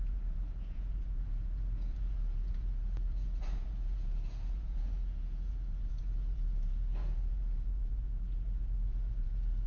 deep resonance by a car, wind, dry leaves, drops, crows